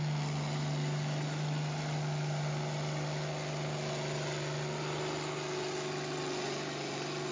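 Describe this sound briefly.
Turbocharged International farm tractor's diesel engine pulling a weight-transfer sled: a few short revs.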